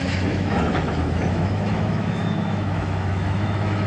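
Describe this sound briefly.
Large wheel loader's diesel engine running as the machine digs into a coal heap.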